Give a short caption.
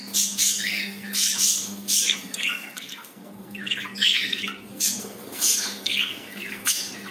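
Budgies chattering: a continuous run of short, sharp chirps and squawks. A steady low hum lies underneath.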